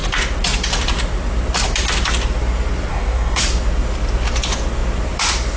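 Computer keyboard being typed on: scattered single key clicks, with one stronger keystroke near the end. A steady low hum runs underneath.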